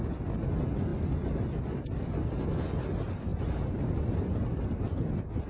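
Wind buffeting the microphone, over a 70 hp Evinrude outboard motor running at speed.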